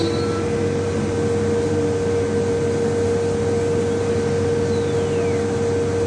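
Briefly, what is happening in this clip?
Castaly PRO 510 b CNC router's spindle running at steady speed, a steady motor whine with overtones.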